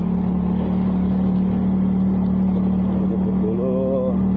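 Motorcycle engine running steadily at cruising speed while riding, an even drone with road and wind noise. A brief wavering higher tone comes in about four seconds in.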